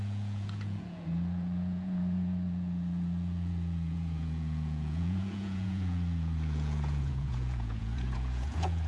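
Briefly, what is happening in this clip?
Maruti Suzuki Omni van's small three-cylinder petrol engine revving under load as the van drives up a rough dirt track, its pitch rising and falling several times.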